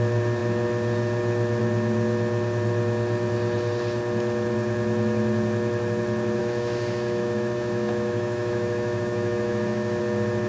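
Electric potter's wheel running with a steady, even hum.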